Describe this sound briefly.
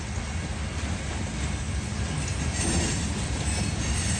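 Loaded covered hopper cars of a grain train rolling slowly past with a steady low rumble of wheels on rail.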